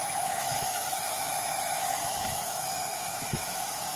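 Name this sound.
hair dryer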